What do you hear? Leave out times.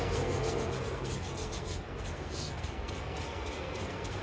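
A stiff brush scrubbing back and forth on a car tyre's rubber sidewall, working black repair compound into a crack in repeated scratchy strokes, over a steady low hum.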